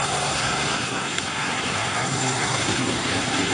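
A vehicle passing on the road, heard as a steady rush of noise. Two short high chirps come right at the start.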